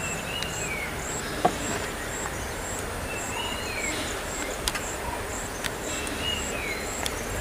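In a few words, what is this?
bird, bus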